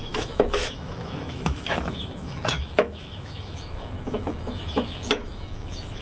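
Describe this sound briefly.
Metal clinks and clicks from hand tools on a lawnmower's blade: a socket wrench working the blade bolt and the steel blade being handled.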